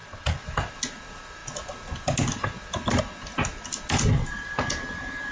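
Keystrokes on a computer keyboard: about a dozen separate key clicks at an irregular typing pace. A faint steady high whine sits underneath.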